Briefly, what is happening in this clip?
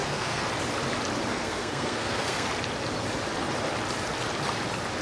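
Steady rush and splash of water off the hull of a passing center-console motorboat, with a low engine hum underneath.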